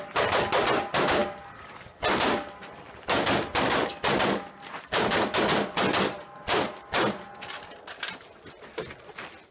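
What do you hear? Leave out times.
Rapid gunfire from a practical-shooting competitor: quick pairs and strings of several shots with short pauses between them as targets are engaged, with steel targets ringing after some hits.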